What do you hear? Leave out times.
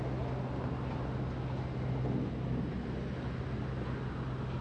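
City street traffic: a steady low engine hum under the noise of passing cars.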